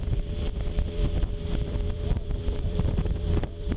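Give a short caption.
Outboard motor of an aluminium river motorboat running steadily under way, with water rushing past the hull and wind buffeting the microphone.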